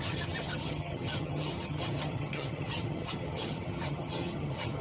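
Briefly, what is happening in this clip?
Wire whisk stirring dry gram flour in a bowl, its tines scraping and ticking against the bowl in quick, irregular strokes as it breaks up lumps in the flour.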